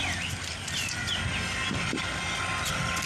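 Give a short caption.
Small fish being shaken out of a bamboo box trap into an aluminium pot: a run of sharp clicks and taps as the fish drop and flap against the metal and the slatted trap rattles.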